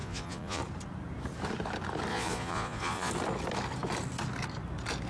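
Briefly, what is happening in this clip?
Hands rummaging in a gift bag and handling plastic lure packaging: crinkling and rustling, with scattered light clicks and taps of a clear hard plastic lure box.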